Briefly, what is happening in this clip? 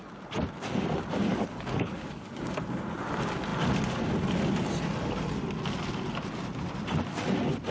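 Blizzard wind blowing over the microphone.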